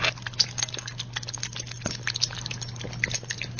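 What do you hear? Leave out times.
Dogs eating wet chunky stew from a metal bowl: a quick, continuous run of smacking, chewing and licking sounds, with small clinks against the bowl.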